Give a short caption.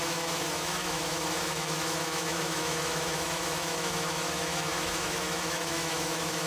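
Autel EVO II quadcopter hovering at close range, its four propellers giving a steady multi-tone whine that rises and falls slightly as the drone holds position in the wind.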